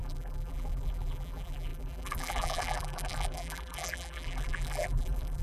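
Water poured in a stream into a hanging clay pot, splashing for about three seconds from about one and a half seconds in, then stopping.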